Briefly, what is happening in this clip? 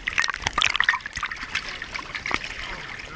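River water splashing and sloshing right at the waterline as a hooked Dolly Varden thrashes at the surface and is handled in the water.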